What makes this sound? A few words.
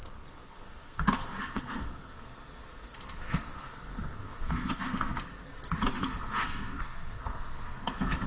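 computer mouse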